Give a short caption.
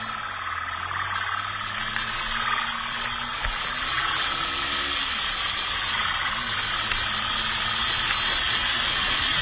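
Motorcycle engine running at road speed, its revs stepping up and down with gear changes and throttle, under a steady rush of wind on the microphone.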